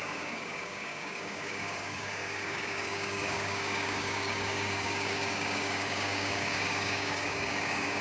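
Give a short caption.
Transformer oil filtration machine running: its electric motor-driven pumps give a steady hum with a higher whine and hiss, getting louder and quieter by turns.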